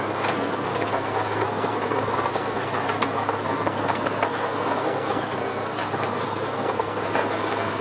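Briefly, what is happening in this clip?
Extec S-5 mobile soil screener and a Cat 950H wheel loader running, steady diesel machinery noise. The loader's engine note shifts as it works.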